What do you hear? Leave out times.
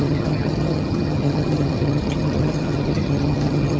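Steady cabin drone of an Airbus A321 taxiing after landing: jet engines at idle and the cabin air system, heard from inside the cabin.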